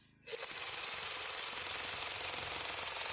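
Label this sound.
jackhammer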